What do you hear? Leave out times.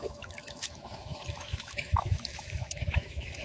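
Water dripping and splashing in a flooded rice paddy as a hand pulls up and handles clumps of dead weeds. Scattered small clicks and drips run through it.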